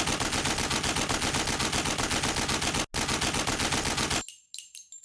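Rapid automatic gunfire, about ten shots a second, with one brief break partway through, cutting off abruptly about four and a half seconds in.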